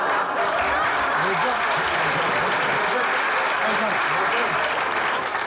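Live studio audience applauding steadily, with laughter mixed in.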